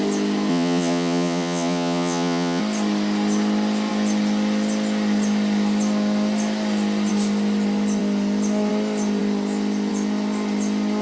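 A motor running steadily, a low drone held at one pitch, with faint high ticks repeating about twice a second and a short hiss near the end.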